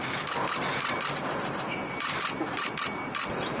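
Camera shutters clicking in two quick bursts of four or five clicks each.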